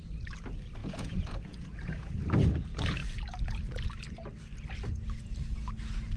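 Water splashing and sloshing in irregular bursts, with wind rumbling on the microphone and a faint steady hum starting about one and a half seconds in.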